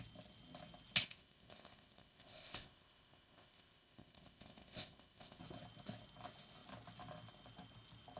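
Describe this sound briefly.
Close handling noise of an angled GK cable connector: fingers rubbing and scraping its plastic sleeve and metal shell as the parts are pushed together and turned, with scattered small clicks and a few sharper ones.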